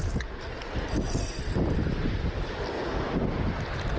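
Wind buffeting the microphone over the surf, with a Penn Slammer 560 spinning reel being cranked to retrieve line.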